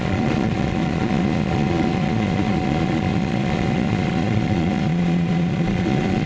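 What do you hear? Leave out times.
Steady jet engine and rushing-air noise inside an airliner cabin in flight, with several steady hums running through it.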